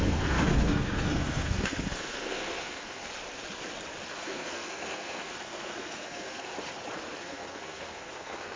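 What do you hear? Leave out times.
Fishing boat's engine running steadily under way.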